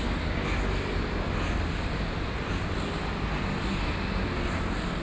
Zhongshan N. Rd., Taipei City - Standing on the roadside
Standing on the roadside, Traffic Sound, Opposite the building under construction
Sony PCM D50+ Soundman OKM II
Taipei City, Taiwan